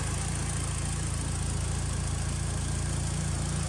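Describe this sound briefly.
Mitsubishi Lancer Evolution VIII MR's turbocharged 4G63 inline-four, a G-Force built complete engine, idling steadily.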